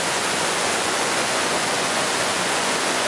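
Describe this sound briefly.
Hammersbach mountain torrent rushing and spraying through a narrow rock gorge, a loud steady roar of white water.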